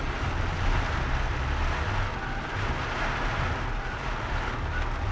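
Rain falling on a car's roof and windshield, heard from inside the cabin, over the steady low rumble of the car on a wet road.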